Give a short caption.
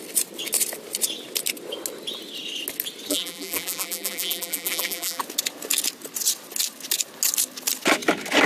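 Hand work in a stony soil trench: many short scrapes and clicks of digging and clearing earth, with louder rustling and knocking stretches as large corrugated plastic drainage pipe is carried and set into the ditch.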